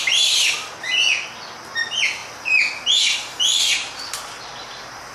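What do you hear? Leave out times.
Japanese macaques screaming close up in aggressive calls.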